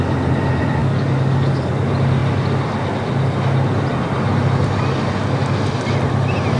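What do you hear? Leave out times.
A steady low engine hum over even outdoor background noise.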